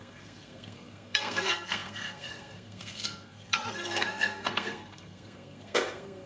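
Metal spatula scraping across an iron dosa tawa to loosen and lift a dosa. It comes in two stretches of scraping starting about one and a half seconds in, then a single sharp clank near the end.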